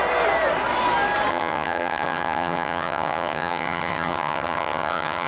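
Football crowd in the stands, many voices shouting and calling out at once, with a few long held calls.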